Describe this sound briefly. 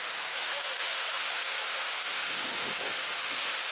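Steady hiss of sea waves washing against a rocky shore, with a faint steady hum underneath.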